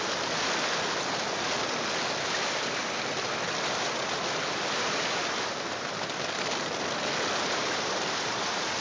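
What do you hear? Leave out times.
Heavy rain and strong wind of a violent thunderstorm beating on tents, heard from inside a tent: a loud, steady rush of noise with no let-up.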